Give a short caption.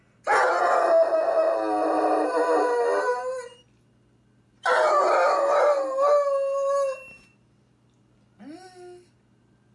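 A Doberman howling in five long, wavering howls with short breaks between them.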